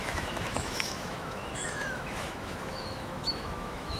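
Small birds chirping, many short high calls one after another, over a steady outdoor hiss. A sharp click sounds about three seconds in.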